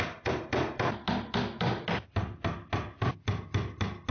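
Small hammer tapping wooden dowels into the pre-drilled edge holes of a particleboard IKEA Trofast shelf frame: a quick, even run of sharp knocks, about three or four a second.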